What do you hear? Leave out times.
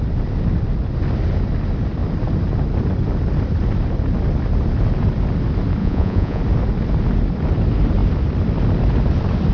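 Wind buffeting the microphone: a steady low rumble with no breaks.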